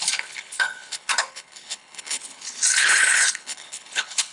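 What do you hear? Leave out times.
Handling noise from a plastic fluid bottle being worked against the transfer case of a Porsche Macan: irregular clicks, knocks and scrapes of plastic on metal.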